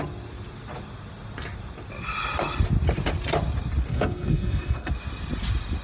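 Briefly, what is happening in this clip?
Irregular metal clinks and knocks of a socket wrench and extension against bolts and metal parts, with low handling rumble.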